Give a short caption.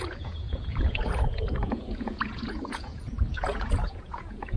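Kayak paddle strokes dipping and splashing in calm water, with water dripping off the blades.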